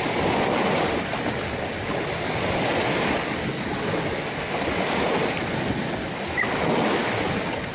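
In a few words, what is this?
ocean waves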